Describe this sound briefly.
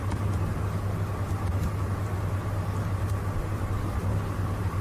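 Steady low hum with background noise, and a few faint clicks of keyboard typing.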